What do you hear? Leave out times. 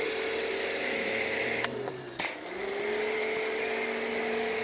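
Pressure washer running with a steady motor whine under the hiss of spray from a foam nozzle.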